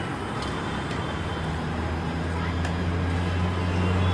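Busy street traffic noise: a steady low engine hum that swells slightly toward the end, with faint background voices and a few light clicks.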